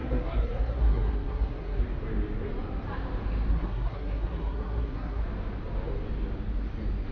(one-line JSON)
{"title": "Sec., Dunhua S. Rd., Da’an Dist., Taipei City - Walking in the underpass", "date": "2015-07-28 17:18:00", "description": "Walking in the underpass", "latitude": "25.02", "longitude": "121.55", "altitude": "14", "timezone": "Asia/Taipei"}